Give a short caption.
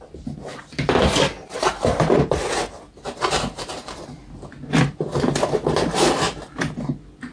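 Hands taking the stock wheels off a 1/14 scale RC semi trailer's axles and setting them on a cutting mat: a run of small plastic and metal clicks, knocks and rubbing, in two busy spells.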